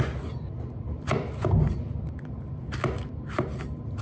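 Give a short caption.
Chef's knife slicing strawberries on a plastic cutting board: about a dozen sharp knocks of the blade meeting the board at an uneven pace, often in quick pairs.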